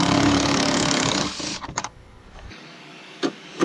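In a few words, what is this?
impact driver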